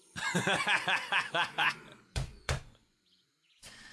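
A man laughing in a quick run of bursts, several a second, followed by two short sharp sounds and a brief lull.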